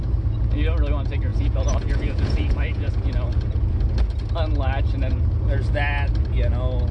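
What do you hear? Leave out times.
Steady low rumble of a roofless Lincoln driving on a dusty dirt road: engine, road and wind noise in the open cabin. Indistinct voices come and go over it.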